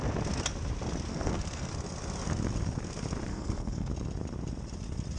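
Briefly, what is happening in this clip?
Powered parachute's engine and propeller running, with wind rushing over the microphone as the craft descends to land.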